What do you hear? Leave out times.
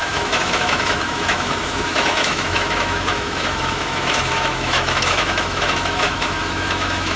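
Tractor working under load, pulling a four-bottom mouldboard plough through stubble: a steady engine hum under the crunch of soil and straw being turned, with many small clicks and knocks from the plough and hitch.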